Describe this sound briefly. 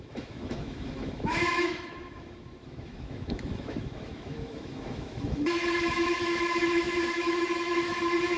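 Steam whistle of Baldwin 2-6-6-2 locomotive 1309 blowing.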